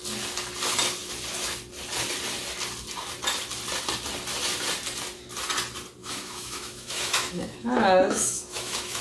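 Clear plastic wrapping crinkling and rustling as a small mini lantern is worked out of it by hand, in irregular scrunches.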